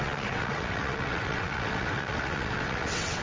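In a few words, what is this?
traffic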